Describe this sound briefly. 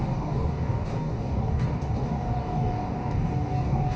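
Siemens C651 metro train running at speed, heard from inside the carriage: a steady low rumble of the wheels on the rails with a whine held at a steady pitch.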